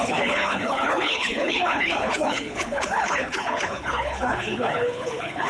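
A crowd of people chattering, many voices talking over one another at once, with a few sharp clicks in the middle.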